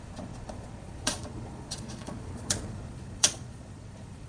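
Steel parts of a 1942 Harley-Davidson WLC 45 transmission clicking against one another as they are handled and fitted by hand: four sharp metal clicks, unevenly spaced, with fainter ticks between.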